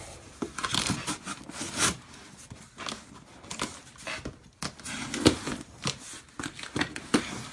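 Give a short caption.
Cardboard shipping box being opened with a utility knife: tape being slit and torn off, with cardboard scraping and rustling and a few short knocks.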